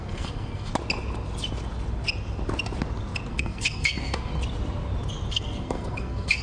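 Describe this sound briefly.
Tennis rally on a hard court.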